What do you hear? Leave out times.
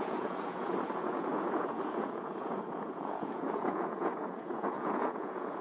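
Airplane engines running steadily: an even roar with a thin, high, steady whine on top.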